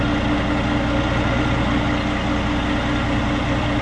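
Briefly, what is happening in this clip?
Heavy diesel truck engines idling steadily.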